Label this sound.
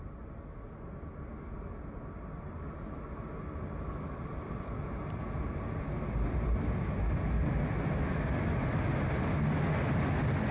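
train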